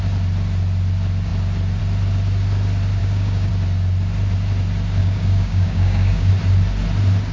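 Porsche 911SC's air-cooled flat-six engine idling steadily, heard from the open engine bay. Its level wavers a few times in the last few seconds.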